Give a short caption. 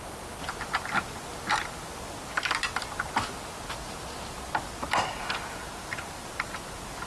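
Scattered light clicks and taps, irregular.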